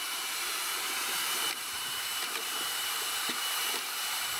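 Corded electric drill fitted with a construction mixing whisk running steadily in a pot of water and sugar, a continuous motor whine with a steady high tone, stirring the sugar in to dissolve it for bee syrup.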